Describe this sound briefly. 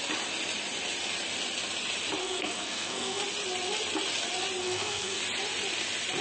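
Steady frying sizzle of bread slices toasting in ghee on a hot tawa.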